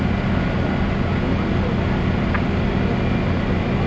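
Fire engines' diesel engines and pumps running steadily under load: a dense, even low drone with a faint high whine over it. A short click about midway.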